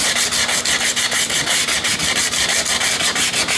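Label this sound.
sandpaper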